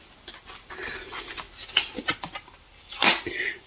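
Tarot cards being handled and drawn from a deck: faint rustling and small flicks of card stock, with one sharp click about three seconds in.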